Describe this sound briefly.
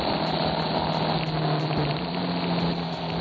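Motorcycle engine running at a steady cruise on a dirt track.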